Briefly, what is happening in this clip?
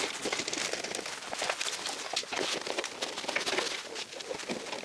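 Hand work on electrical wiring in a distribution board: irregular clicks, taps and rattles from a screwdriver at the terminals and stiff installation cables being bent and routed, with rustling in between.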